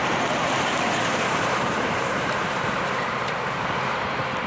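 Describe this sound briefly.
Loram rail grinder grinding the rail as it moves away: a steady rushing hiss from the grinding stones over a low diesel engine hum.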